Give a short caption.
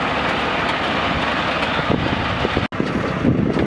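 Road vehicle noise, changing with the cuts.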